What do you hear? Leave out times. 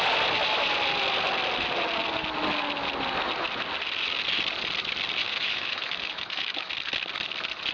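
Suzuki DR650 single-cylinder engine running under heavy wind rush on the microphone.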